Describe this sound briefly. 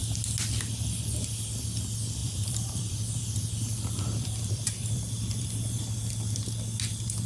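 Log fire burning in an open cast-iron fireplace: a soft steady hiss with a few sharp crackles and pops.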